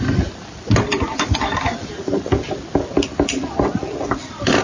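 Scattered small clicks and scratchy taps of a pen writing on paper and being handled at a table, with a sharper knock about half a second in and another near the end.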